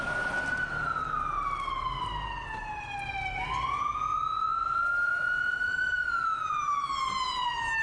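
Emergency vehicle siren sounding a slow wail, its pitch rising and falling in two long sweeps with a quick rise near the end. It grows louder as the vehicle closes in and passes alongside the car.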